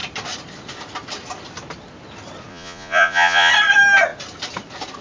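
A rooster crows once, a call of a bit over a second starting about two and a half seconds in, loud over the room. Light clicks of shells and utensils on the table come and go around it.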